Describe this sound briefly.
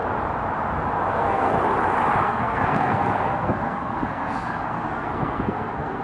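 A line of cars and a pickup truck driving past one after another. The engine and tyre noise swells as each vehicle goes by.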